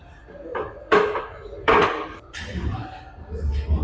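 Forceful breaths of a man straining through heavy barbell back squats: two loud sharp exhalations about a second apart, then quieter breaths.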